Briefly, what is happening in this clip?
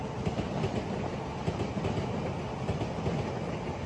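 Electric passenger trains, among them a JR Narita Express, running past on the tracks: a steady rumble of wheels on rail with repeated clickety-clack over the rail joints.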